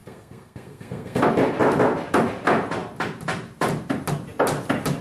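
Hammer tapping nails into a plywood board: a fast run of sharp strikes, about three a second, starting about one and a half seconds in after a few lighter taps.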